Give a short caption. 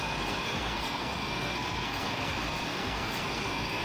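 Fendt 724 Vario tractor running steadily under load, pulling a combination seed drill across a field: a constant engine drone with driveline and implement noise.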